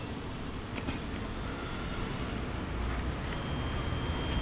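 Cordless drill motor driving a bicycle chain and sprocket on a homemade electric skateboard, starting up with a steady high whine about three and a half seconds in over a low rumble, with a few light clicks before it.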